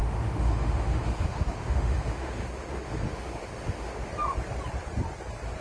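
Wind buffeting the microphone in a steady low rumble, with one short faint call about four seconds in.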